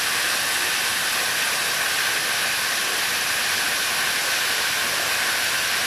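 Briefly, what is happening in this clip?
Waterfall: a thin curtain of water falling down a rock face, a steady rushing hiss.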